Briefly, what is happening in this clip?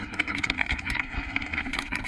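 Small nitro engine of an RC stadium truck running hard at high revs, heard from a camera riding on the truck, with rapid knocks and rattles from the bumpy dirt.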